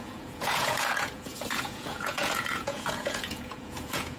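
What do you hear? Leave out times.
Hollow plastic toy fruits being handled and knocked against one another.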